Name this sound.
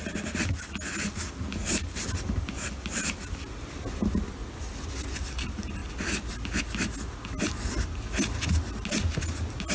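pencil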